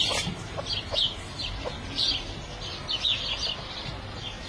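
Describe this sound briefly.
Light Brahma bantam chickens calling.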